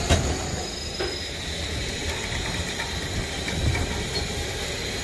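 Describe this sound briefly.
A rusty 1971 Plymouth station wagon being levered up onto a steel car-trailer deck with a wooden pole under its tire: squeaks, creaks and scattered clunks.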